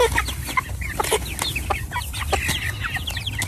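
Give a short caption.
A flock of hens clucking softly while pecking feed pellets from a small plastic feeder, with many sharp taps of beaks on the pellets and plastic.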